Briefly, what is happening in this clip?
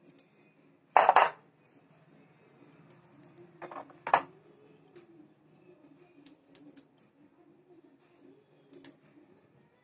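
Glassware clinking: a small glass bowl and spoon knocking against a cut-glass mixing bowl.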